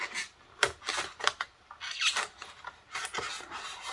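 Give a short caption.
Roco model railway coach being worked out of its white foam packaging insert by hand: faint, irregular scraping, rubbing and small clicks of foam and plastic.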